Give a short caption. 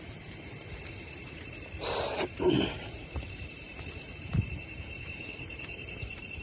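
Night chorus of crickets, a steady high-pitched trilling.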